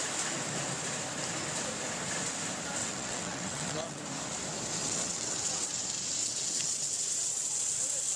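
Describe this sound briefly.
Corn curl extrusion line machinery running steadily, a constant high-pitched hiss or whine over a machine hum.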